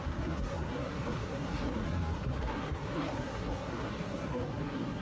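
Boat engines droning steadily, with wind buffeting the microphone.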